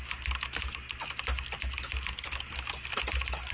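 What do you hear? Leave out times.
Fast typing on an HP laptop keyboard.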